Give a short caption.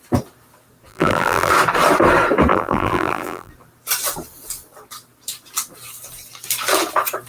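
Handling noise from things being moved on a tabletop: a single thump.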